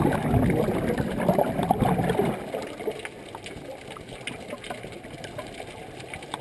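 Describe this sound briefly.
Scuba diver breathing underwater through a regulator: three long surges of exhaled bubbles, gurgling and rumbling, the last one shorter, with quieter stretches between.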